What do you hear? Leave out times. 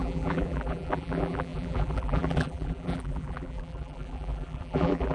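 Wind buffeting the microphone in uneven gusts over the running engine of a 2011 International Durastar bucket truck as its Altec boom is operated.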